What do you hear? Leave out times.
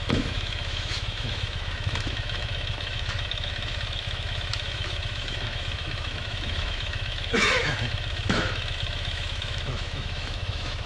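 Ural sidecar motorcycle's boxer-twin engine idling steadily at a distance, with a few sharp knocks and rustles close to the microphone.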